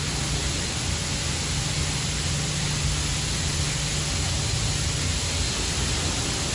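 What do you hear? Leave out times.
Ryko Radius HT touchless car wash spraying a minivan.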